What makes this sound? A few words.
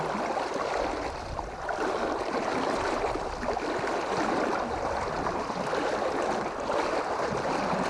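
wading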